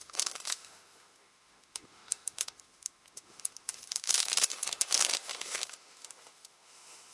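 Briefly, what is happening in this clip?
Plastic soft-bait packet crinkling as it is handled and pulled open.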